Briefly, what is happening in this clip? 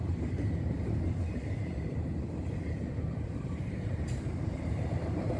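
Double-stack intermodal freight cars rolling past: a steady rumble of steel wheels on rail with clickety-clack over the rail joints and a faint wheel squeal.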